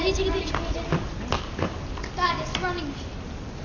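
A child's high voice twice, without clear words, once at the start and again about two and a half seconds in, with scattered sharp clicks between, from inline skate wheels on the paving.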